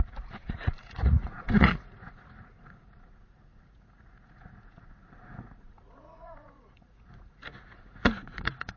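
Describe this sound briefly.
Scuffing and knocking close to the microphone, in three bursts.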